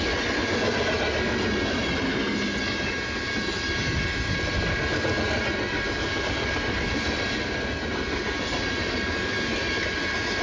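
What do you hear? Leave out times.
Freight train of autorack cars rolling past at speed: a steady rumble and clatter of wheels on rail, with a high steady squeal from the wheels.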